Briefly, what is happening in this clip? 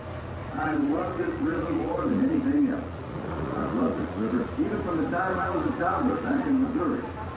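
Steady low machinery hum from the riverboat with faint passenger chatter.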